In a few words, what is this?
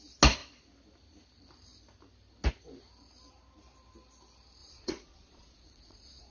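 knock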